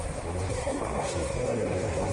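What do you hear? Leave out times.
Marmaray electric commuter train running into the station: the low rumble of wheels on rail builds as it nears, and the wheels give a long squeal that falls slightly in pitch as it slows alongside the platform.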